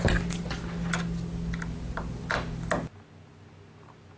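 Light clicks and knocks of a MacBook Air's aluminium case being set down and handled on a tabletop, several separate taps over about three seconds. Then it cuts off suddenly to near silence.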